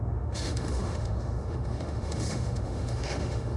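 Handling noises while a large fish is lifted and held: a few brief rustling, scuffing bursts and a heavier thump near the end, over a steady low rumble.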